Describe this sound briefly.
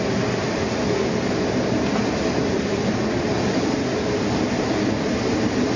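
Storm wind and heavy seas against a laden container ship.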